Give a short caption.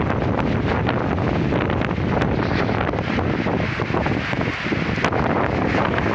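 Whirlwind winds and wind-driven rain: a loud, steady rush, with gusts buffeting the microphone.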